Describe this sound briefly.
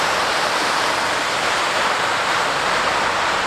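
Steady rush of dense motorway traffic, with tyres hissing on the wet road surface.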